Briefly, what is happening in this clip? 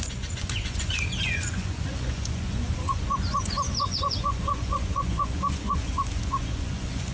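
Birds chirping.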